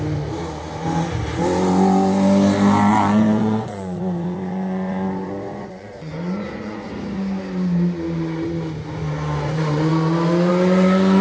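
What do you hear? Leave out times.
Rally car engine revving hard through the gears: the pitch climbs, breaks at each gear change or lift, and climbs again several times.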